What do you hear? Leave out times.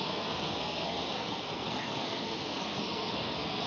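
Waterfall rushing over rock slabs: a loud, steady rush of white water.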